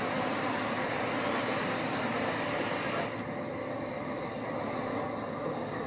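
Truck-mounted hydraulic knuckle-boom crane running steadily, its lorry's diesel engine driving the crane hydraulics as it holds a boat in slings. The sound steps down a little, losing some of its higher part, about three seconds in.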